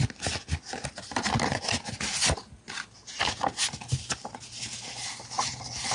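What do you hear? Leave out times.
Paper stickers and sheets rustling and crinkling as they are handled and leafed through by hand, in many small crackles.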